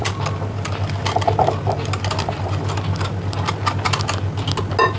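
Wire whisk beating a runny flour batter in a glass bowl, its wires ticking and clicking fast and unevenly against the glass. One louder, ringing clink comes near the end as the whisk strikes the bowl.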